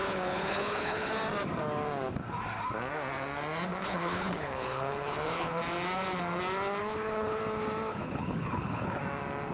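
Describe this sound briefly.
Drift car's engine revving hard, its pitch rising and falling over and over as the throttle is worked through the slides. Tyres squeal in spells several times throughout.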